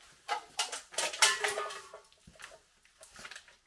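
A man laughing in a few short voiced bursts, ending in one longer held note, followed by a few faint knocks.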